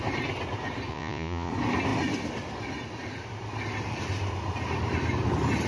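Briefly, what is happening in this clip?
Coaches of an express passenger train passing close by at speed.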